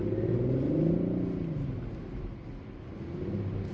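Audi car engine heard from inside the cabin, revving up under throttle to a peak about a second in, then easing off, and picking up again briefly near the end.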